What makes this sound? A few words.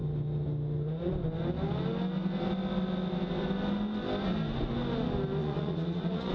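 car engine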